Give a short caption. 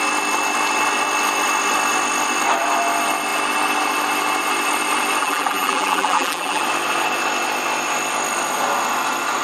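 Electric vertical colloid mill running steadily while grinding ginger into a fine paste: a continuous, even machine whine with several steady tones.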